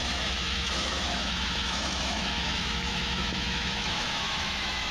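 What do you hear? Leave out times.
Rock-crawling Jeep's engine revving in bursts under load as it climbs a steep rock ledge, easing back between pushes, with a steady whine running underneath.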